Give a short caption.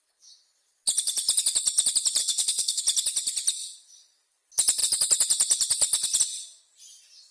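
Brown cililin (a caged songbird) singing in harsh, sharp rapid-fire bursts of high-pitched notes.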